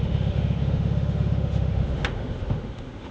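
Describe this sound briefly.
Air-cooled flat-four engine of a Volkswagen Beetle idling steadily.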